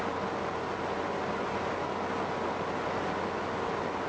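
Steady, loud hiss with a faint steady hum underneath, unchanging throughout: the background noise of the recording.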